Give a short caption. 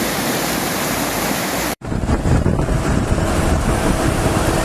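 Muddy floodwater rushing down a street in heavy rain, a steady roar of water.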